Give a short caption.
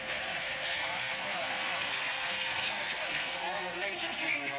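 CB radio receiver audio on 27.025 MHz: a loud wash of static and hiss with garbled, wavering, overlapping voices from distant skip stations, too distorted to make out words.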